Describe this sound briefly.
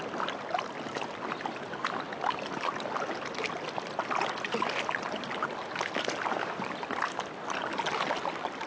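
Water splashing and trickling, with many small irregular splashes and a few louder surges.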